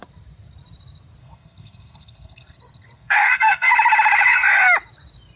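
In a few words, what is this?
rooster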